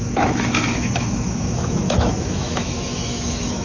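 Outdoor ambience: a steady high-pitched hiss, with a light knock about half a second in and a sharper, louder knock about two seconds in.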